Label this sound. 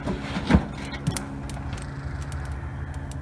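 bonfire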